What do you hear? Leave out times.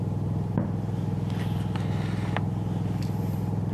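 Steady low machine hum.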